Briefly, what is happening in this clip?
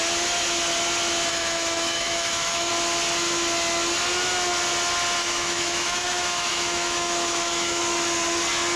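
Sport motorcycle doing a stationary burnout: the engine idles.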